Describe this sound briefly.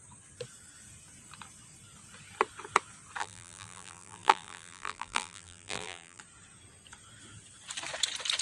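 Scattered light plastic clicks from a pressure washer's shampoo bottle attachment being handled while its black nozzle cap is twisted onto the plastic bottle.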